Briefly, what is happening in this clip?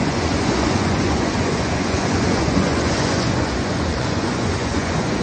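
Sea surf breaking and churning white over rocks along a rocky shore: a continuous rushing wash.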